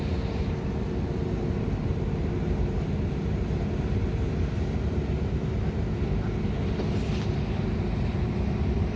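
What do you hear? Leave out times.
Steady drone of a 2011 Gillig Advantage transit bus cruising at speed, heard from inside the cabin: engine and drivetrain hum over a constant rumble of tyre and road noise.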